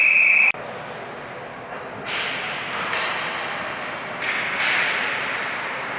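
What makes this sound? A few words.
whistle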